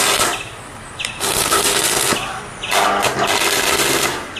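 Electric arc welding crackling in three bursts: a brief one at the start, then two longer ones of a little over a second each.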